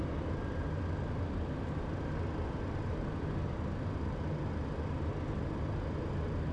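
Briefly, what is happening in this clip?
Steady cockpit noise of a Cessna Citation II jet in flight: the even hum of its twin Pratt & Whitney JT15D turbofans mixed with rushing airflow, unchanging throughout.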